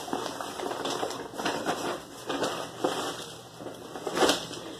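Irregular light tapping, scraping and rustling of things being handled.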